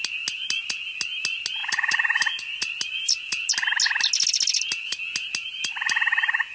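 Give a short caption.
Frog chorus.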